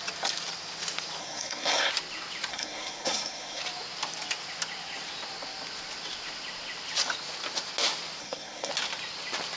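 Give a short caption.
Bamboo slats and strips clicking, clacking and rustling as they are handled and tied onto a bamboo coop wall. The clacks come irregularly.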